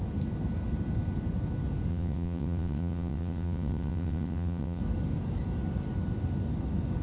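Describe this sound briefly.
Steady cabin noise of an Airbus A320 on approach, heard from a window seat: a deep, even rush of engine and airflow noise with a faint steady whine above it.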